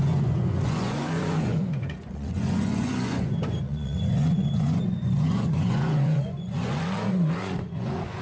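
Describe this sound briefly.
Engines of off-road buggies and a lifted truck running loud and revving up and down again and again as they crawl over the course obstacles.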